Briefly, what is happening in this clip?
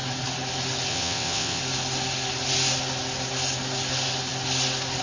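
New York strip steaks sizzling in a hot grill pan: a steady hiss with scattered crackles of spitting fat, over a steady low hum.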